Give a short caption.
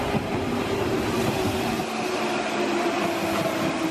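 Hanshin 5000-series 'Jet Car' electric train running past at close range: wheels rumbling on the rails under a motor whine that falls slowly in pitch as the train slows for the station stop.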